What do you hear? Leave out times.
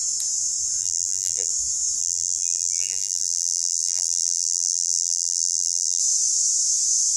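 Steady, high-pitched drone of an insect chorus in tropical forest, running unbroken.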